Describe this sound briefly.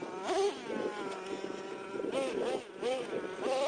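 Traxxas T-Maxx nitro RC truck's modified 3.3 two-stroke glow engine with a drilled-out resonator pipe, revving hard up and down over and over as the truck is driven.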